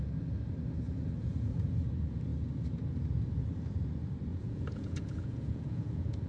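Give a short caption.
A moving car heard from inside the cabin: a steady low rumble of tyre and wind noise while driving.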